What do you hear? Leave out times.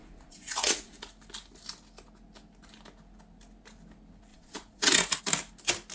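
Large vinyl wall sticker being handled, peeled and pressed onto a wall by hand.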